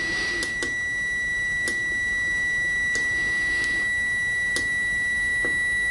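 UNI-T clamp meter's continuity beeper sounding a steady high beep, with a few faint clicks, while its probes sit across the router's reset switch. The switch reads only about 24 ohms when released instead of open, the sign of a faulty reset button.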